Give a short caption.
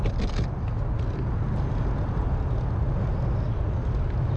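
Wind buffeting the microphone of a bike-mounted action camera while riding, as a steady low rumble.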